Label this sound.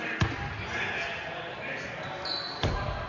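basketball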